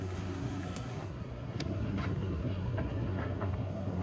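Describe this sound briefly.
A 4x4's engine idling steadily.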